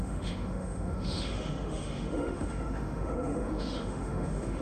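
Parent songbirds guarding the area around their nest give short chirping calls, a few a second at times, some sliding down in pitch, over a low steady background noise.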